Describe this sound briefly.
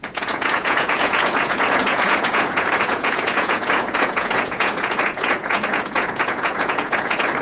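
Small audience applauding.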